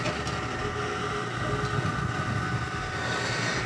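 The stepper motors of the xTool D1 diode laser drive its head around the outline of the design in framing mode. They make a steady mechanical whir with a thin whine that holds throughout.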